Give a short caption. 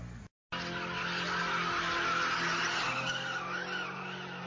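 A side-by-side UTV's engine revving in quick rises and falls.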